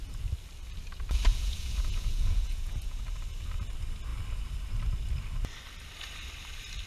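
Wind rumbling and buffeting on the microphone, with boots crunching on loose scree and gravel and a sharper crunch about one and a half seconds in.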